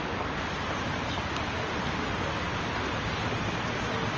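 Steady city traffic noise: a continuous low rumble of passing road traffic.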